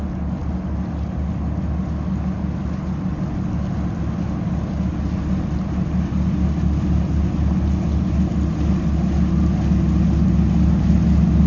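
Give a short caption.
Marlow Prowler 375's inboard engines running at slow manoeuvring speed, a low steady rumble that grows louder as the boat draws near and passes.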